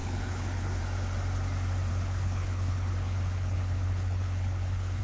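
Asphalt distributor truck running steadily with a strong low drone, over an even hiss from its rear spray bar spraying bitumen onto the gravel road base.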